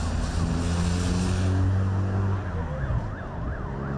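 Escort sirens of a motorcade yelping in quick rising-and-falling sweeps, about four a second in the second half, over engine and road noise from the passing vehicles. A low steady engine drone falls in pitch a little before the sweeps grow strongest.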